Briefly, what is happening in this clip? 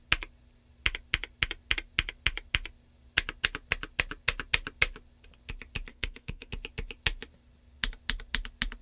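Typing on a Monsgeek M2 aluminum mechanical keyboard with Kailh Cream linear switches and Akko MDA double-shot PBT keycaps.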